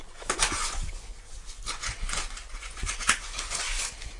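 Paper sachets of medicated bath powder rustling and crinkling as a hand rummages in their cardboard box and pulls one out, in quick irregular scrapes and crackles.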